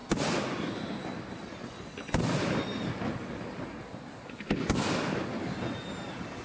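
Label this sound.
fireworks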